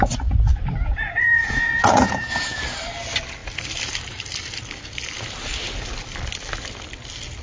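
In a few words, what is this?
rooster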